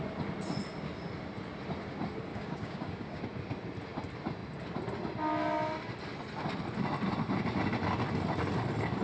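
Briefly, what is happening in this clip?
Indian Railways express passenger coaches passing close by: a steady rumble with wheels clacking over the rail joints.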